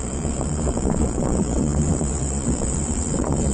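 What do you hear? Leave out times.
Open-top safari jeep driving along a forest road: wind buffeting the microphone over a low engine and tyre rumble, with scattered knocks and rattles from the vehicle. A steady high-pitched insect drone runs through it.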